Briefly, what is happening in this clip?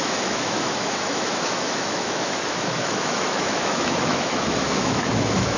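Sea swell surging and breaking against the foot of a sea cliff: a steady rush of surf and white water, with wind buffeting the microphone.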